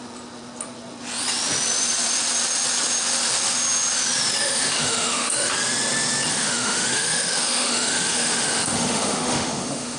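An electric power tool starts about a second in and runs with a high whine. Its pitch dips and recovers several times as it works the stainless steel, with a couple of sharp clicks.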